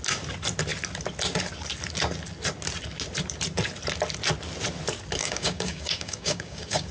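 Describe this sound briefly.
Hands squeezing and kneading slime, making dense crackling and popping clicks.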